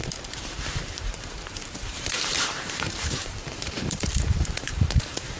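Thin dry twigs snapped by hand for kindling: a few short, sharp cracks, the loudest about two seconds in and a quick run of them a little past four seconds, with a few soft low thuds between.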